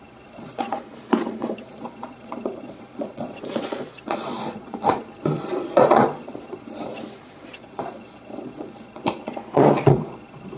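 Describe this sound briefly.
Headphone retail packaging being unwrapped and opened by hand: bouts of crinkling plastic wrap and rustling, rubbing cardboard.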